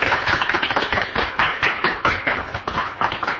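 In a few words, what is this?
clapping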